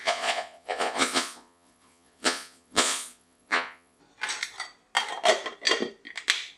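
Dishes being set into a stainless-steel wire dish drying rack, a string of sharp clinks and clatters at irregular intervals.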